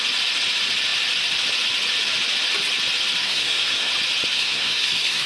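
Metal lathe turning a steel bolt blank: a steady, high hiss of the turning tool cutting the metal as chips spray off, over the running machine.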